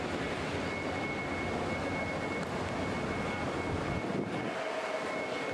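Steady rushing background noise with a thin, steady high-pitched whine; the deepest rumble drops away about three-quarters of the way through.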